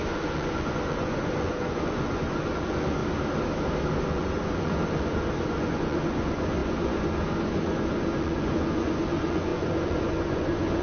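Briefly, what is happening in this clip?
Running noise inside the motor car of an EN57 electric multiple unit at speed: steady rumble of wheels on rail, with the hum of the traction motors and gearing underneath.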